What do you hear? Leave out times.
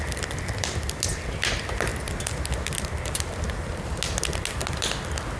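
Wood bonfire crackling, with many sharp pops and snaps at irregular intervals over a steady low rumble of the flames.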